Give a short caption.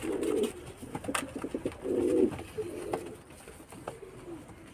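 Domestic pigeons cooing over and over during a fight, with occasional bursts of wing flapping.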